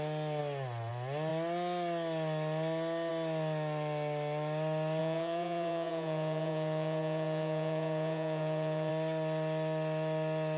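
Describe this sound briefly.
Husqvarna 395XP two-stroke chainsaw on a Granberg Alaskan mill, running at high revs as it rips lengthwise through a fir log.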